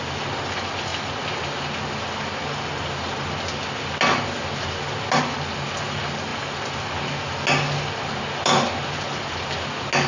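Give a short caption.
Food frying in a pan with a steady sizzle, while a metal utensil clinks against the pan about seventeen times at irregular intervals, each strike ringing briefly.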